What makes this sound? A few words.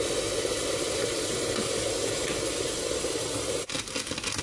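frying pan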